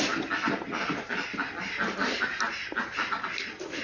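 Close-miked eating sounds: wet chewing and mouth noises with irregular small clicks as fingers work rice and fish on the leaf.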